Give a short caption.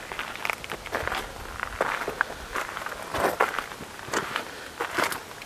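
Footsteps on a rocky dirt and gravel trail, a steady walking pace of sharp scuffing steps.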